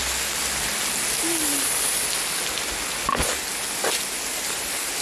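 Steady rain falling, with a sharp knock about three seconds in and a fainter one just under a second later.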